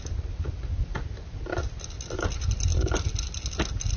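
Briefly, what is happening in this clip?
Hand-carving a wooden spoon: faint, irregular scraping strokes and small clicks of the carving tool on the wood.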